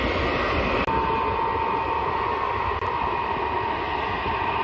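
Ilyushin Il-76 transport's four turbofan engines running on the runway: a steady rushing noise with a whine that sets in about a second in and holds.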